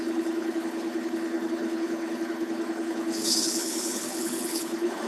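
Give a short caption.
CNC metal spinning lathe running as its roller forms a spinning sheet-metal shell.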